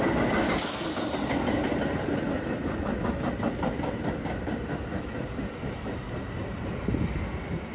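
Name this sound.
commuter train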